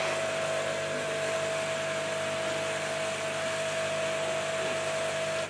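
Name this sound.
electric motor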